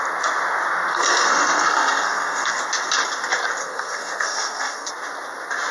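Elevator call button pressed, then the lift's doors sliding open over a steady hiss, with several sharp clicks and knocks, the loudest a little over half a second in.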